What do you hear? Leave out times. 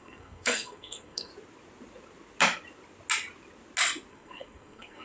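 Metal spoons and forks clinking and scraping on plates of rice, about five sharp clinks scattered through.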